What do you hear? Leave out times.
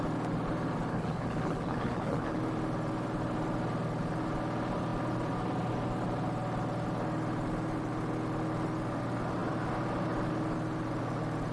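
Piston engine and propeller of a light high-wing aircraft running steadily in cruise, heard from inside the cabin.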